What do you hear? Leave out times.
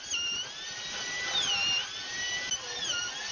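Electric trim router cutting a circular groove into a solid-wood tabletop.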